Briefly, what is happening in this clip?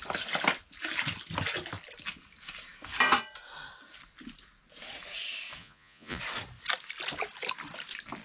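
Water splashing and sloshing in a container.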